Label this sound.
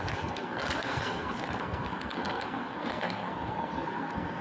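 plastic packet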